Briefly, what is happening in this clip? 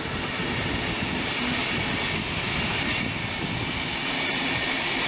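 Passenger train of Swiss SBB coaches rolling past close by, its wheels running and clattering on the rails, with a thin high squeal over the rolling noise.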